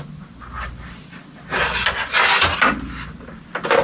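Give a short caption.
A power cord being handled and fed behind a printer on a wooden wall shelf.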